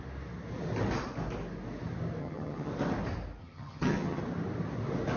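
Skateboard wheels rolling on a wooden mini ramp, a steady rumble through the transitions with sharp knocks of the board on the ramp. It goes quiet briefly as the skater reaches the lip, then a hard clack as the board comes back down about three and a half seconds in.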